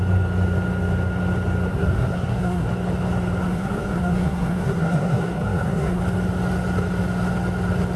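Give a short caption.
Airmobil 432 pneumatic drilling rigs running on a rock slope with their compressed-air supply: a loud, unbroken machine drone with a steady low hum and a thin, constant high whine.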